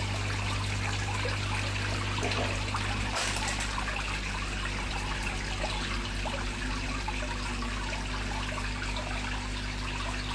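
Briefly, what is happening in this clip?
Water trickling and splashing steadily into a garden koi pond, over a constant low hum.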